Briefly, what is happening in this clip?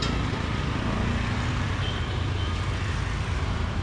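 Steady road traffic running past, with engine rumble and a few faint voices in the background.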